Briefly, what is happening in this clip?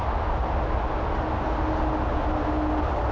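Riding noise from a bicycle ride: a steady low rush of wind on the microphone over the hiss of tyres rolling along a path.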